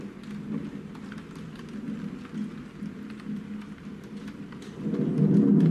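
Thunderstorm sound: steady rain patter under a low rumble of thunder, which swells louder about four and a half seconds in.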